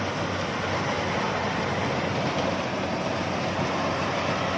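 Yanmar crawler combine harvester running steadily while cutting standing rice: engine and harvesting machinery in one loud, even din with a steady low hum underneath.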